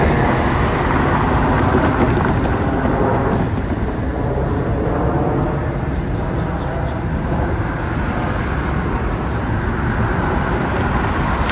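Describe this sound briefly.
Steady street traffic noise: cars passing along the road beside a rail grade crossing, swelling and easing.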